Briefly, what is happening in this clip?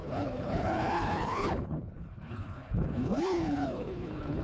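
GepRC Mark2 FPV quadcopter's brushless motors and propellers whining as the throttle is worked. The pitch swoops up and down again and again, dropping back briefly several times as the throttle is cut.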